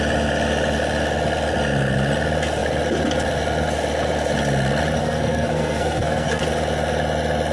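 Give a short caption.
Diesel engine of a JCB 3DX backhoe loader running at work while it digs and loads soil, its pitch dipping and rising several times as the hydraulics take load. There are a couple of short sharp knocks.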